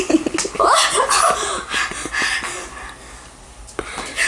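A child laughing and breathing hard in the first second or so, then quieter, with scattered clicks and rustles from the camera being handled against fabric.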